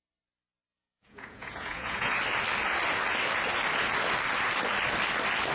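Silence, then an audience applauding from about a second in, the clapping building over a second and then holding steady.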